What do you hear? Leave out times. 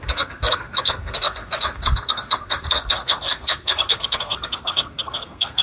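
Chukar partridge calling its chuck-chuck rally call.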